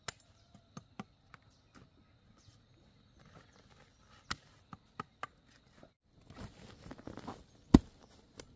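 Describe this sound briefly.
A large knife chopping kohlrabi off its roots and trimming the leaves.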